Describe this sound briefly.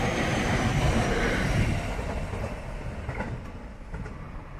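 A JR West 287 series limited express electric train passing a level crossing, its wheels clattering on the rails. The traction motors whine in rising glides, and the crossing's warning bell sounds as a steady tone for part of the time.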